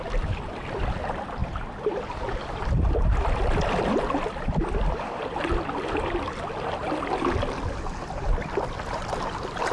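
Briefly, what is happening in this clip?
Brook water running steadily.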